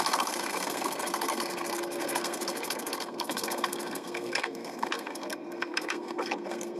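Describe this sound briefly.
Ratchet with a 10 mm socket clicking in short runs as bolts are backed out, with metal tools and small parts clinking.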